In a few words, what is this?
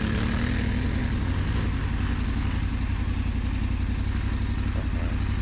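motorcycle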